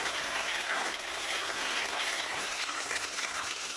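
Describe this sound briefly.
Water from a garden hose pouring and splashing into a metal basin full of rosehips.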